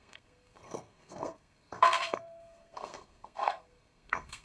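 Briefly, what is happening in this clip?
Concrete paving blocks being worked loose and lifted out of a laid row by hand: irregular clacks of block against block and gritty scrapes on sand.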